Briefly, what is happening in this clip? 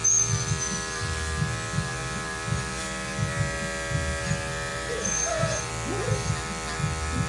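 Corded electric dog grooming clippers running steadily with a constant hum as they cut through matted fur on a dog's front leg, with irregular low thuds beneath.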